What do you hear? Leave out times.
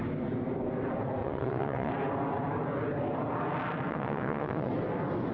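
Eurofighter Typhoon's twin EJ200 turbofan jet engines heard from the ground as the jet flies a low circuit: a loud, steady rushing roar whose tone slowly sweeps up and down as the aircraft moves across the sky.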